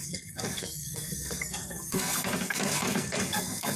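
Mustard-oil tempering sizzling in a metal frying pan. About two seconds in, a ladle starts stirring and scraping against the pan and the sizzle gets louder.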